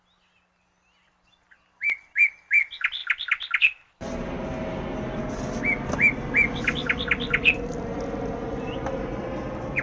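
A bird chirping: three short notes, then a quick run of rising chirps, about one and a half seconds in, and the same phrase again about five and a half seconds in. From about three and a half seconds in, a steady background noise with a faint low tone runs under it.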